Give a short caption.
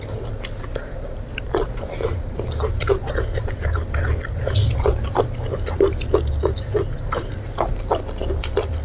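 Close-miked eating sounds.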